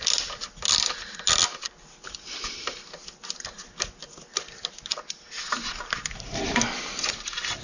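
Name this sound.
ratchet wrench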